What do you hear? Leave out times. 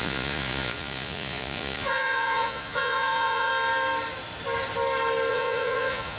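Norfolk Southern diesel locomotives sounding a multi-chime air horn over the steady rumble of the approaching train.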